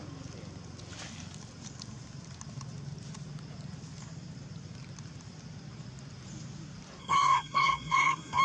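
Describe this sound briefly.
A baby macaque crying.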